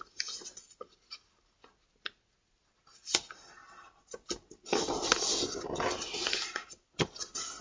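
Sheet of paper being folded and pressed flat against a board by hand: soft scattered rustles and taps, then a couple of seconds of rubbing, sliding paper noise in the second half as the creases are smoothed.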